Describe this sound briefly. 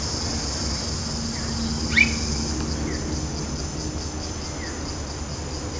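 Steady high-pitched chorus of insects.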